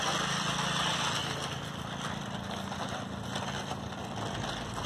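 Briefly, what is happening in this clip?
Small toy RC truck running.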